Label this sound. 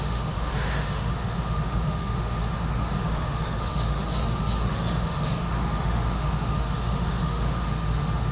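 rumble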